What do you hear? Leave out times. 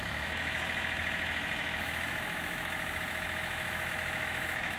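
John Deere 4300 compact tractor's three-cylinder diesel running steadily while the front loader is raised and lowered, with a steady high whine over the engine note.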